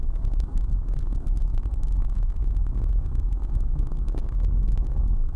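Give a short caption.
A car's engine and road noise heard from inside the cabin while driving: a steady low rumble with no change in pace.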